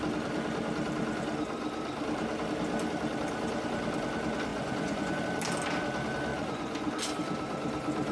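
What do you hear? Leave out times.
Bernina computerised sewing machine with an even feed foot running steadily, stitching a long seam through layers of denim and flannel.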